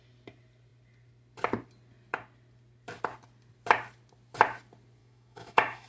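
Chef's knife cutting through a round green Thai eggplant and striking a wooden cutting board: a string of sharp chops at an uneven pace, some in quick pairs. A faint steady low hum sits underneath.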